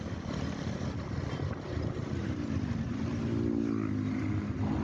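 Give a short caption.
Riding a motor scooter in traffic: wind rushing over the microphone with the engines of the scooter and nearby traffic running.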